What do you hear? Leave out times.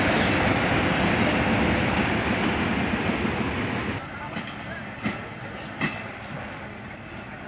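Train passing close by: a dense rumble of locomotive and wheels on rails builds up and peaks mid-way.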